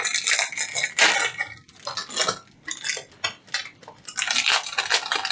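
Foil wrapper of a Magic: The Gathering booster pack crinkling and crackling as it is torn open by hand, in quick irregular clusters with the loudest crackle about a second in.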